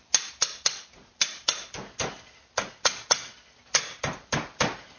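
Quick, light clicks and taps, about three a second and unevenly spaced, as powder-coated metal doll-crib rail parts are handled and fitted together.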